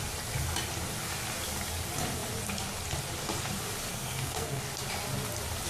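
Sabudana vadas deep-frying in hot oil in a metal kadhai: a steady sizzle, with a few light metal clicks as a spoon and skimmer turn them in the pan.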